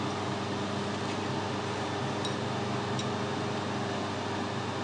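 Steady machine hum, with two faint light ticks about halfway through.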